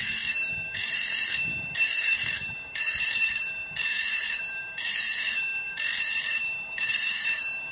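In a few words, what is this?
crossing bell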